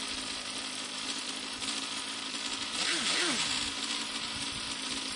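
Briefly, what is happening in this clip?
Thunder Tiger GP42 two-stroke glow engine, ported and fitted with a tuned pipe, turning a 9x7 propeller.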